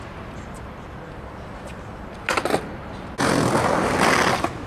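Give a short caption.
Skateboard.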